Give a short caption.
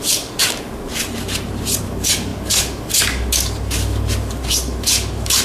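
A deck of tarot cards being shuffled by hand.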